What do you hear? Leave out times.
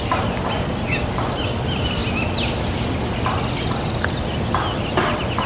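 Songbirds chirping and warbling in quick short phrases.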